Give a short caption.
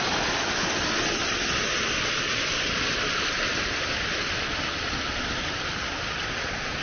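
Small waterfall pouring from a stone-lined outlet into a woodland stream.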